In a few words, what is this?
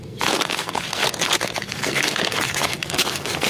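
paper bag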